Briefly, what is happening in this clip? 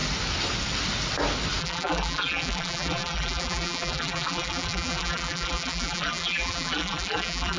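Diced potato, carrot and mushroom frying in a nonstick pan: a steady sizzle, with scattered clicks and scrapes as a wooden spoon stirs the vegetables.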